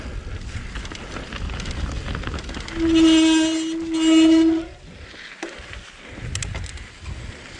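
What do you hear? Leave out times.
Mountain bike descending a rough trail: tyre noise with frequent rattles and clacks from the frame and drivetrain.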